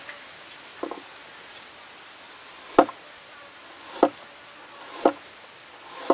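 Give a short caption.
Heavy cleaver slicing down through ginger onto a thick wooden chopping board.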